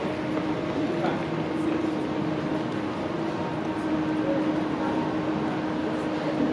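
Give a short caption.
Busy city street ambience: many passers-by talking and walking, over a steady hum of traffic.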